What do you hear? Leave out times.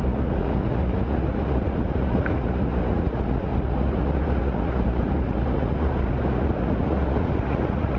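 Steady wind rush on a helmet-mounted microphone riding a Honda ST1300 motorcycle at road speed, the mic's lost windsock replaced by an improvised cover, with the bike's running and road noise beneath it.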